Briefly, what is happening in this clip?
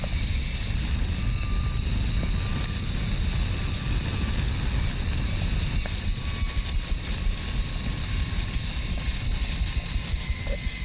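Zipline trolley pulleys rolling fast along the steel cable, a steady whine with one tone slowly falling in pitch, over heavy wind rumble on the microphone.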